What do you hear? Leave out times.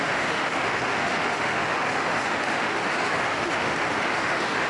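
Audience applauding, a long, steady round of clapping that keeps up without a break.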